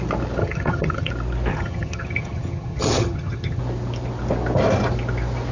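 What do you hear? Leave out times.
Coffee dripping from a pour-over cone into a glass server as the brew drains through a fine grind, faint, with a few short clicks and taps scattered through.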